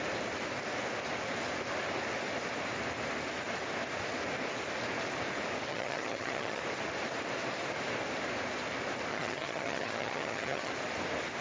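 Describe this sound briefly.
Steady rain falling on wet paving: an even, unbroken hiss of drops splashing.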